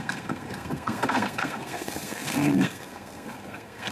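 Dogs playing rough: scuffling noises, then a short low growl about two and a half seconds in.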